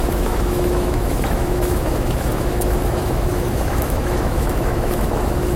Montreal: Bonaventure Metro to Centre Bell - Bonaventure Metro to Centre Bell
equipment used: Ipod Nano with Belkin TuneTalk
Up the escalators towards Centre Bell
QC, Canada, 9 February 2009